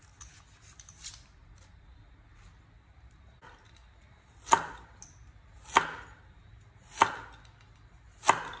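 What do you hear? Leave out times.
A steel cleaver slicing through carrot rounds and striking a wooden chopping board.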